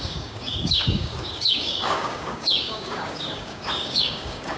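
A small bird chirping over and over, a short falling chirp about once a second, with the soft hoofbeats of a mule moving on sand arena footing underneath.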